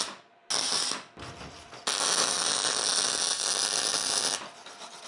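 MIG welder arc welding steel pipe in bursts: one ending just after the start, a short one about a second in, then a longer run of about two and a half seconds.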